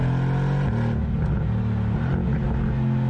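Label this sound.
car exhaust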